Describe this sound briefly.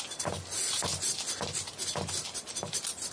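Knife blade scraping the surface of a large block of natural chalk in many quick rasping strokes, shaving off the powdery outer crust.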